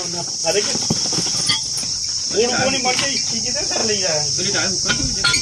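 A steady high-pitched chorus of crickets, over which an inner tube is being pulled by hand out of a worn tractor trolley tyre, with rubber handling noises and a few sharp clinks, the loudest about five seconds in.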